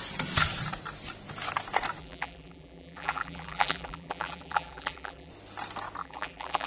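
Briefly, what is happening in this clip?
Hard plastic toy train being handled and turned over: many short clicks, taps and rattles of plastic parts, as its battery compartment cover is worked off.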